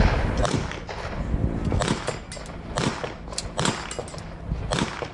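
Handgun shots, about seven, fired at irregular intervals of up to about a second and a half, over a low rumble of wind on the microphone.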